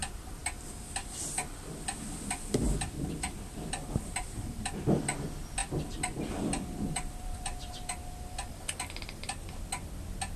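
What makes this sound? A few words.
ticking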